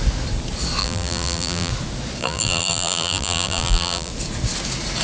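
Galvanized steel elbow fitting being set on a pipe end coated with pipe dope and turned on by hand: a sharp metal click, then faint scraping and rubbing of the threads, with a soft thump midway.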